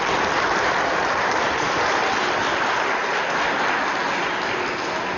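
Audience applauding: steady clapping that starts at once and eases slightly toward the end.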